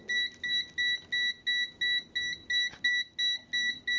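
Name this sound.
gas detector alarm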